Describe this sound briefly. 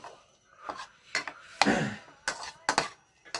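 Metal spoon and fork clinking and scraping against a ceramic bowl while mixing instant noodles: irregular sharp clinks.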